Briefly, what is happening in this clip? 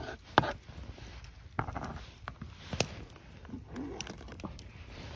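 Metal spoon scraping chopped fish and green onion across a wooden cutting board into an aluminium mess tin, with a few sharp clicks of metal on metal.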